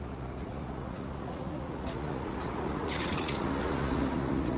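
Steady road traffic noise, with a few short hissing rasps between about two and three and a half seconds in and another near the end.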